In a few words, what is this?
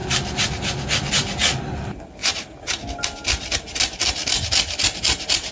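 grater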